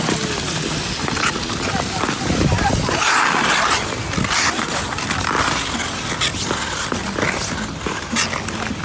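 Ice skates on outdoor ice: scattered clicks and knocks of blades and boots, with one longer scrape about three and a half seconds in. Faint voices of other skaters sit in the background.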